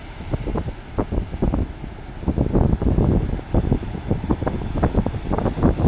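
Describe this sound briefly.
Wind buffeting the microphone in heavy gusts over the steady wash of breaking ocean surf.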